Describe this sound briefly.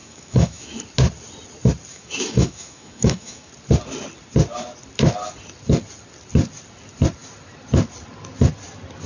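Punch needle stabbing yarn through fabric stretched taut on a frame.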